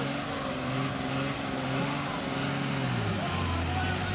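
Tata tipper truck's diesel engine revving under load as the truck tries to climb out of deep muddy ruts; the revs hold steady, then drop to a lower, steady speed about three seconds in.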